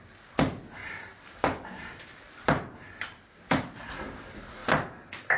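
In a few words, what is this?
hammer blows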